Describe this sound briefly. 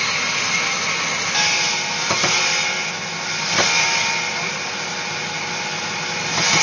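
Power tool working wood: a steady, dense noise that jumps abruptly in level several times.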